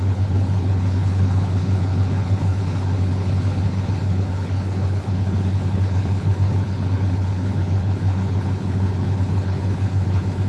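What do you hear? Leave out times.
John Deere X9 combine harvester running steadily while cutting wheat, heard from inside its cab as an even low drone.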